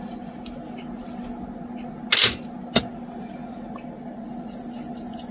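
Two sharp taps of a paintbrush against a ceramic palette during paint mixing: a loud one about two seconds in and a fainter one half a second later, over a faint steady hum.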